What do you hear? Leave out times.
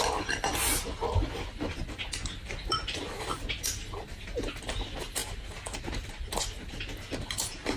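Close-up eating sounds: chewing and slurping of rice and braised pork, with chopsticks clicking against bowls and plates in an irregular patter.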